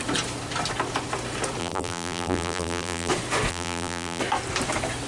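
Raccoons eating dry food: faint, scattered crunches, clicks and small taps at an irregular pace.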